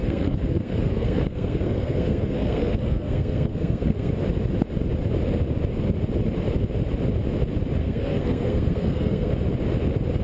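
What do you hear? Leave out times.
Steady wind rumble over a roof-mounted GoPro at highway speed, mixed with the car's road and tyre noise.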